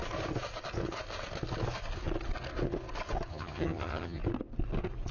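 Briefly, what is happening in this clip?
Chips of hard balloon ice crunched and chewed between the teeth close to the microphone, many sharp crunches in quick succession.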